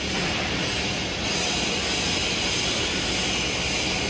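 TIG welding arc on a stainless steel pipe joint during the final capping pass: a steady hiss that gets brighter about one and a half seconds in, over the drone of the workshop.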